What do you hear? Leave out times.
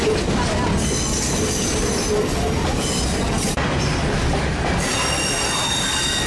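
Great Smoky Mountains Railroad excursion train running, heard from an open car: a steady rumble of wheels on rail, with repeated bouts of high wheel squeal on curves.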